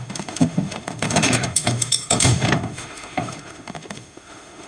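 A wrench clicking and scraping on a flare nut as a 3/8-inch copper refrigerant line is tightened onto an air conditioner's indoor unit. A sharp click at the start, then scattered knocks and clatter for about three seconds, after which it goes quieter.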